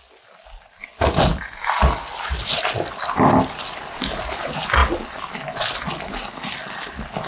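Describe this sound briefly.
Sugar and water syrup boiling in a saucepan.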